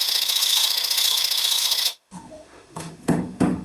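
Wood rasp filing the end of a maple axe handle: a steady, dry rasping that stops abruptly about two seconds in. Then a few sharp knocks, the loudest three near the end, as the steel axe head is struck onto the handle's end.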